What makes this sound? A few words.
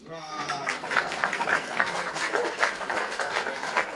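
airgun shot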